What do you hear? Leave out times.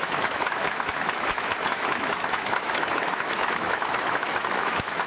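Large concert-hall audience applauding, a steady dense wash of many hands clapping with no letup.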